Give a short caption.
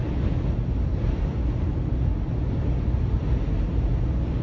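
A car on the move: steady low road rumble and wind noise.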